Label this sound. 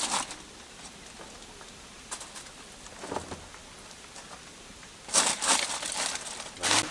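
wood fire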